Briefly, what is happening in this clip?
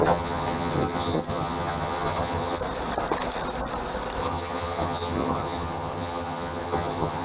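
Honeybees buzzing faintly around the hive.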